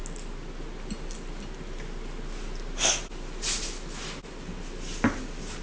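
Steady low hum of room and microphone noise, with a child's two sharp, breathy breaths close to the microphone a little past the middle and a single sharp click about three-quarters of the way in.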